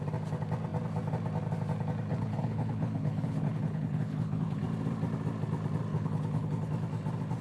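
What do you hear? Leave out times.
2007 Ski-Doo GSX 600HO SDI snowmobile's two-stroke twin-cylinder engine idling steadily, its pitch holding even.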